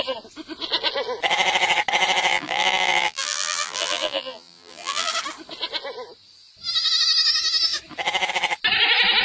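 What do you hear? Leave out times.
Domestic goats bleating, one long wavering call after another with short pauses between them. Some calls are higher and thinner than others.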